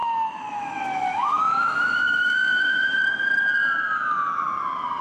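Siren of a fire department response van in a slow wail: the pitch falls, sweeps back up about a second in, holds high, then falls again, growing fainter near the end as the van drives away. Vehicle and road noise runs beneath it.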